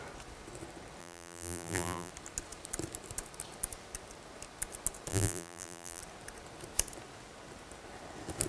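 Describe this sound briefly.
Laptop keyboard typing: scattered runs of light key clicks, with a few heavier knocks.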